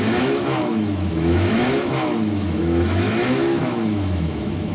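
MGB B-series four-cylinder engine with a crossflow cylinder head, breathing through twin side-draft carburettors, run on a dynamometer and blipped: the revs rise and fall repeatedly, about once a second. Near the end it drops back to a lower, steadier speed.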